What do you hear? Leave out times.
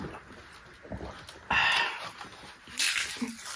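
Close-miked eating and drinking sounds: a few short, noisy bursts of gulping water from a steel tumbler, chewing and lip smacks.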